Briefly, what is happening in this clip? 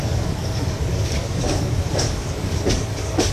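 Mumbai suburban electric local train running at speed, heard at its open doorway: a steady heavy rumble.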